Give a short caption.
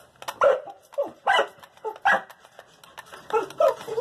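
Dog barking at a remote-control toy car in short, sharp single barks that come in bunches.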